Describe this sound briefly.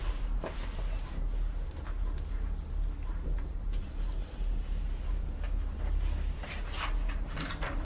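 Scattered light ticks and scratches of a pen writing on paper.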